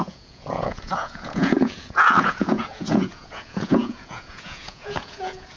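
A French bulldog makes short throaty grunting noises about once a second while it pushes a metal bowl around on brick paving. Faint clicks and scrapes of the bowl on the brick come between them.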